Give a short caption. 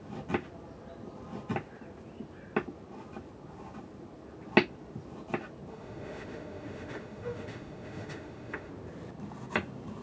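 Kitchen knife slicing red onions on a wooden chopping board.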